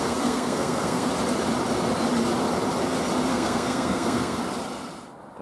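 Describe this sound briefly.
TX Logistik Siemens Vectron (class 193) electric locomotive hauling an intermodal freight train passes close by. The sound grows as it approaches.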